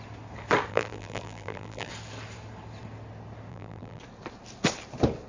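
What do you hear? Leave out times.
Footsteps and scattered knocks and thuds of items being handled and set into a minivan's open rear cargo area.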